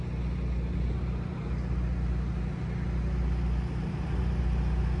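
Heavy truck diesel engines running steadily, a deep, even drone.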